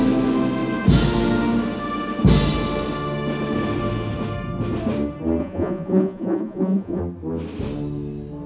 Plaza Molviedro, Sevilla, Spain - Semana Santa 2018 - Hermandad de la Soledad de San Buenaventura
Semana Santa 2018. Brotherhood - Hermandad de la Soledad de San Buenaventura. The recording start as the Paso carrying Mary enters the square and is set down in front of the open doors of Capilla del Mayor Dolor to say hello to the Pasos within. As well as the band at 4:24 you hear a woman serenade (sing a siete) the Paso from a balcony, a few seconds beofre that you hear a knock, which is the signal to set the Paso down. At 9:17 you hear a knock, this is the signal to get ready to lift the Paso, at 9:27 you hear them lift it, and then move on.
Recorder - Zoom H4N.